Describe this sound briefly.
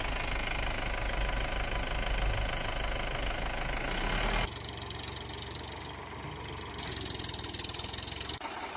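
Vehicle engine running with a rapid knocking pulse.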